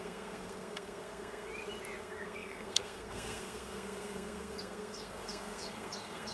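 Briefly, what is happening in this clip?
Honeybee colony buzzing steadily from an open hive as its frames are handled.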